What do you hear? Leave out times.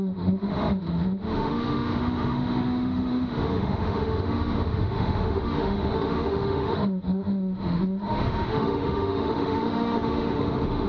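Rally car engine heard from inside the cabin, running hard at high revs at full stage speed on a snowy road.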